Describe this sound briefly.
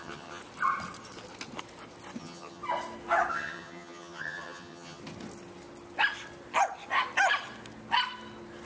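Dogs barking and yipping at play.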